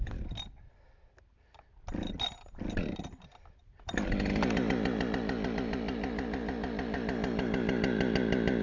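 Husqvarna 572XP two-stroke chainsaw running steadily at speed. It starts suddenly about four seconds in, after a few short scattered knocks.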